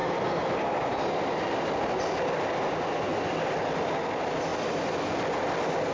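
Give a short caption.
E4 series Shinkansen train running slowly into the platform, a steady noise of wheels on rail and running gear with a little clacking.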